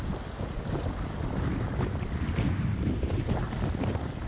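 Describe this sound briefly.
Wind buffeting an action camera's microphone with a heavy low rumble, over river water rushing and splashing close by.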